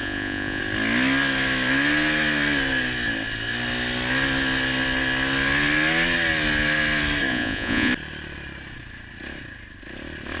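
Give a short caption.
Husqvarna enduro motorcycle engine revving up and down as it is ridden off-road, pitch rising and falling repeatedly through the gears.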